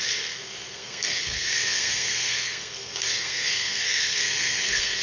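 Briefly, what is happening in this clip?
Small battery motor and plastic gears of a K'nex robot whirring steadily, switched on just as the sound starts.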